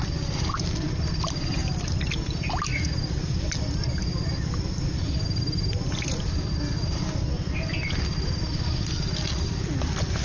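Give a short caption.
Hands groping through shallow muddy water and wet leaf litter, with scattered drips, small splashes and sharp clicks.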